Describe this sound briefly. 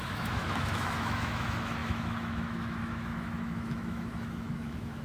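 2013 Ford F-450 truck engine idling steadily.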